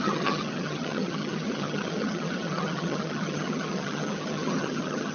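Engine running steadily while a towed bitumen sprayer lays liquid asphalt on a gravel base through a hand-held hose.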